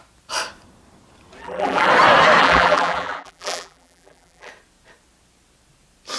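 A woman crying: a few short breaths, then a loud, drawn-out breathy wail lasting about two seconds, followed by short sobbing gasps and sniffles that grow fainter.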